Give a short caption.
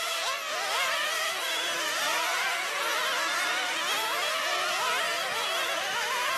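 A pack of nitro RC sprint cars racing, their small two-stroke glow engines buzzing at high pitch. The engines overlap, each rising and falling in pitch as it accelerates and eases off around the track.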